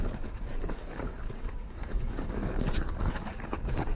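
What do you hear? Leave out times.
Mountain bike rattling and clattering as it rides fast down a rough, rooty dirt trail, with many short knocks over a constant low rumble of wind buffeting the camera's microphone.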